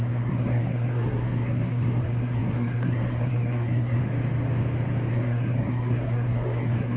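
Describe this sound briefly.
A steady, unchanging low machine hum, like a motor running, with no other events.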